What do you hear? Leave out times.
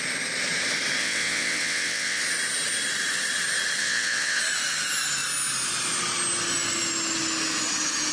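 Cessna Citation V's twin Pratt & Whitney Canada JT15D turbofans running at taxi power, a steady loud rushing hiss with a high whine.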